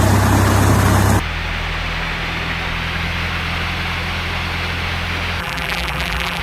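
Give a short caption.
Narrowboat engine running at a steady speed, heard in several abruptly joined clips.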